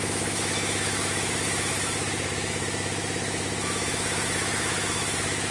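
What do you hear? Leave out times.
Large sawmill bandsaw running with a steady machine hum while its blade cuts timber into beams.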